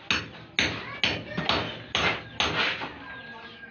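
Hand hammer striking hard masonry or metal, about seven blows in four seconds, unevenly spaced, each with a short ring after it.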